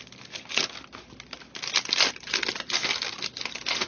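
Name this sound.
foil wrapper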